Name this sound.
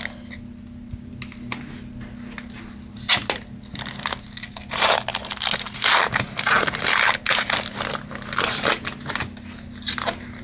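card pack wrapper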